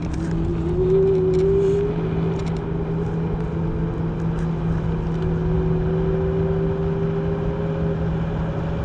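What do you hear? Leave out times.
Gyroor Urban Max C1 electric scooter's motor whining while riding.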